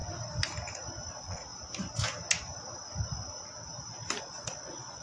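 Irregular light metal clicks and taps of a hand screwdriver and screws against a door closer body and the aluminium door-frame header as the closer is fitted, about five clicks spread over several seconds.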